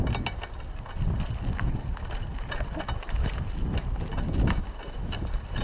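Raleigh Ascent mountain bike rattling and clicking over a rough dirt road, with many irregular sharp ticks and knocks, under a steady rumble of wind on the chest-mounted camera's microphone.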